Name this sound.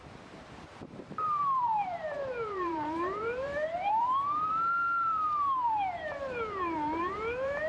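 siren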